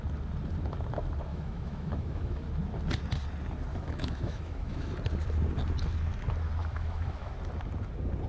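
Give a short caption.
Truck engine running, heard from inside the cab as a steady low hum.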